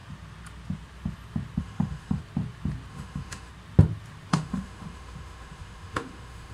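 A screwdriver working screws out of the plastic housing of a ZGO 16 V cordless drill. It makes a run of soft low knocks, about three a second, then a few sharper clicks, the loudest about three and a half seconds in.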